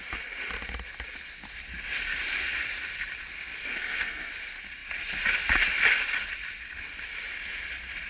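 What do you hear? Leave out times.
Snow hissing and scraping under a rider sliding downhill, with wind buffeting the camera microphone, swelling and easing as the rider turns.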